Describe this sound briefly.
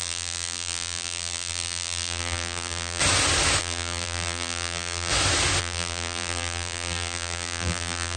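Diced chicken sizzling as it fries in oil in a nonstick frying pan, stirred with a spatula, a steady hiss after a brief lull.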